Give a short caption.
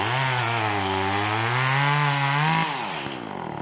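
Gas chainsaw revving.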